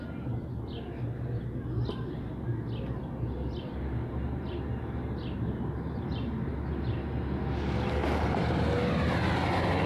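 A road vehicle approaching along the street, its engine and tyre noise swelling steadily over the last few seconds, over a steady low traffic hum.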